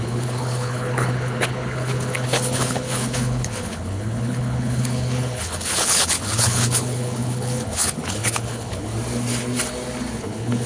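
Powered wheelchair's electric drive motor humming, stopping and starting again in stretches of one to three seconds, with scattered clicks and rattles from the wheels rolling over paving stones.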